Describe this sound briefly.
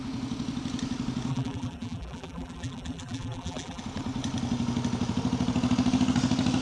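Norton Commando 850 air-cooled parallel-twin engine idling with a steady beat.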